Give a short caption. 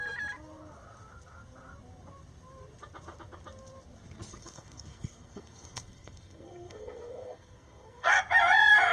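Bantam roosters crowing, crow after crow.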